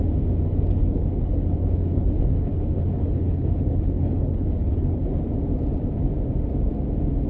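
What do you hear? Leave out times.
A car driving at open-road speed, heard from inside the cabin: a steady low drone of engine and tyre noise on the sealed road.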